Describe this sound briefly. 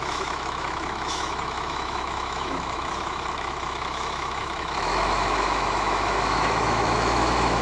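Diesel engine of a Fleetwood American Eagle motorhome running as the coach creeps along a railway flatcar.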